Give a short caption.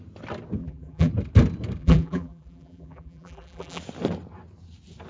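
Camera handling noise.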